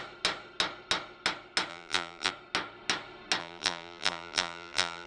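Small hammer tapping the stays of the GWR locomotive 1501's firebox in a steady run, about three strikes a second, each leaving a clear ring. The lovely ring shows the stays are sound, with none broken.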